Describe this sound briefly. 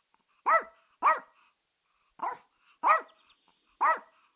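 Chihuahua barking.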